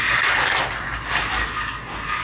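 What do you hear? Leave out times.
Small plastic toy cars and flexible plastic race-track pieces being handled: faint, scattered clicks, knocks and rattles.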